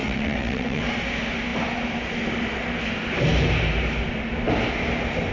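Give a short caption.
Ice hockey in play on an indoor rink: a steady rumble of skating and rink noise over a constant low hum.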